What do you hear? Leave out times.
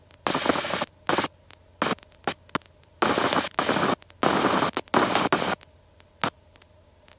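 Helicopter intercom audio cutting in and out.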